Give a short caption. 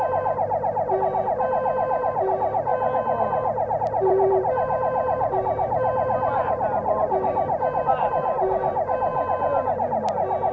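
Fire engine's siren sounding continuously in a fast warble while the engine runs underneath, heard from the fire engine itself during an emergency run.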